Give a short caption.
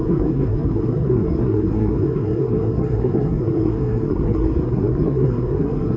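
Steady cabin noise aboard an Airbus A220-300 airliner: the low rush and hum of its Pratt & Whitney PW1500G geared turbofans and passing air, heard from a passenger seat.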